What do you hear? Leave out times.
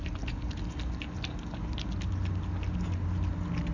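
Cat lapping tuna juice from a ceramic saucer: a quick, irregular run of small wet tongue clicks.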